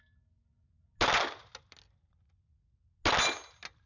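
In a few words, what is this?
pistol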